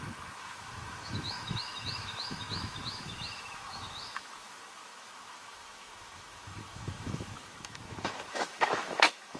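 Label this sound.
footsteps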